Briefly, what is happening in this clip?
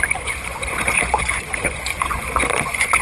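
Water slapping and splashing against the plastic hull of a kayak being paddled through light chop, in irregular small splashes, over a steady low rumble of wind on the microphone.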